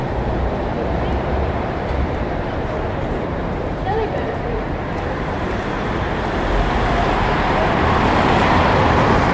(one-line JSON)
{"title": "Jindřišská, Praha-Nové Město, Česko - Prague trams and traffic", "date": "2019-07-05 17:50:00", "description": "Watching traffic in central Prague. Trams, cars, people walking and talking.\nZoom H2n, 2CH, handheld.", "latitude": "50.08", "longitude": "14.43", "altitude": "204", "timezone": "Europe/Prague"}